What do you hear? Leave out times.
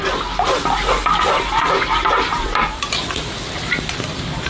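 Kitchen work.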